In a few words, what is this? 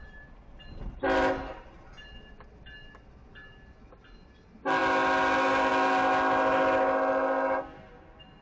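train horn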